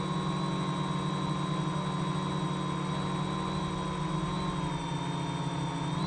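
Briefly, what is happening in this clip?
GAUI 330X-S electric multicopter's motors and propellers, heard up close from a camera on its frame.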